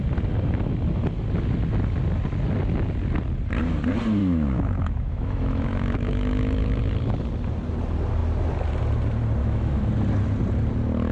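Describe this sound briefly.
Onboard sound of a BMW adventure motorcycle riding in traffic: engine and wind rush.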